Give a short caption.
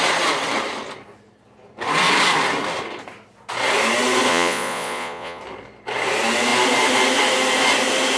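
Countertop blender grinding graham crackers.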